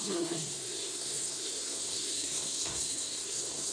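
Bathroom tap running steadily into a washbasin while a wash mitt is wetted under the stream.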